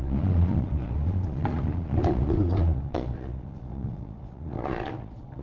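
Wooden ruler being laid down, lifted and repositioned on cotton fabric over a wooden table: several light knocks and clicks with fabric rustling between them.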